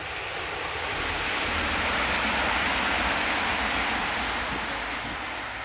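Diesel passenger train passing close by on the embankment: a broad rushing rumble that swells to a peak in the middle and fades as the train draws away, with wind buffeting the microphone.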